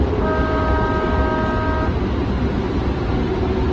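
Siemens light-rail trolley running along the track with a steady rumble and a steady motor whine, its horn sounding once for about a second and a half, starting about half a second in.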